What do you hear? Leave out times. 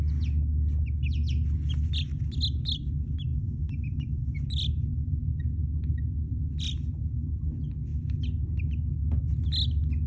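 Baby showgirl silkie chicks peeping.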